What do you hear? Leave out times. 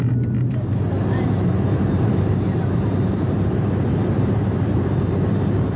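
Steady low drone of a turboprop airliner's engines and propellers heard inside the cabin in flight.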